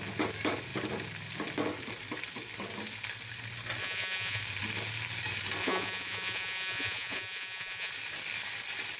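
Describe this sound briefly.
Onion, carrots, peas and green beans sizzling in hot oil in a kadai, stirred with a metal slotted spatula that clicks and scrapes against the pan.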